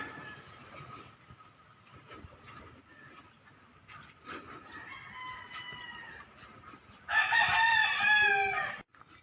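A rooster crowing: one loud crow near the end lasting almost two seconds, with a fainter crow from farther off about four and a half seconds in.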